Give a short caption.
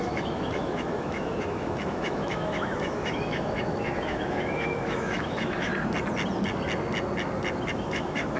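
Ducks quacking on a small lake in a long run of quick repeated calls, over a steady outdoor hiss. Songbirds chirp faintly throughout.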